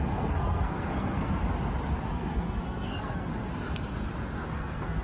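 City street traffic: a steady low rumble of cars and scooters passing on the road.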